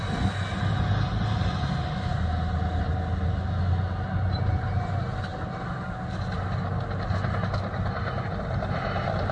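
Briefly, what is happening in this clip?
Heavy diesel engines of a Volvo EC480D excavator and a MAN tipper truck running steadily during loading.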